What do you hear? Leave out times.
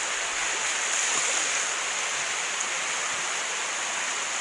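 River water flowing: a steady rush of water.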